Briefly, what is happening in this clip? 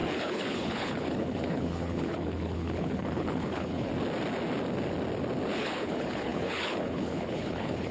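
Loud, steady rush of freefall wind buffeting a skydiver's camera microphone.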